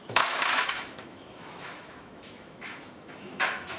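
Carrom break shot: the striker cracks into the packed centre carrom men about a third of a second in, and the men clatter as they scatter across the board for about half a second. A few lighter clicks follow as pieces knock the frame and each other, with one louder clack near the end.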